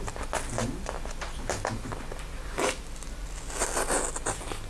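A parcel being opened by hand: a few sharp snaps and clicks, then a short rustle of crinkling packaging about four seconds in.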